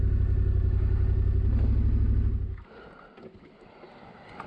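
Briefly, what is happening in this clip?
Adventure motorcycle engine running at low, steady revs on a rough rocky dirt track, with stones and the bike clattering over the rocks.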